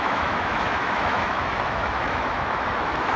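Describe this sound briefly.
Steady hum of traffic crossing the Golden Gate Bridge below, cars' tyres and engines blending into one even noise with a low rumble beneath.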